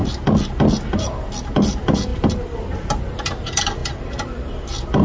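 Irregular sharp metal clicks and clinks of a hand wrench being worked on a bolt at a car's rear brake caliper, a dozen or so knocks at uneven intervals over a low steady hum.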